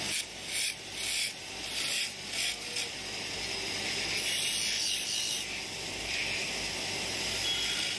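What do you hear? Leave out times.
Wood lathe running while a hand-held turning tool cuts a spinning block of wood, a steady motor hum under the hiss and scrape of shavings coming off.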